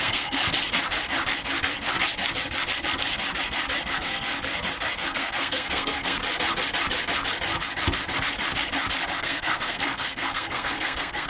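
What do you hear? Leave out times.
Hand sanding a forged steel knife blade with sandpaper on a small block, wetted with cutting fluid: a steady, rapid back-and-forth scraping of grit on steel.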